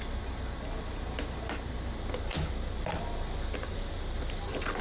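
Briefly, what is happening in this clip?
Handling of a metal Blu-ray steelbook case.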